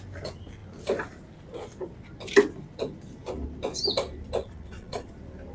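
Irregular short clicks and rubbing scuffs of a soapy rag being scrubbed and wiped over a street food cart's panels.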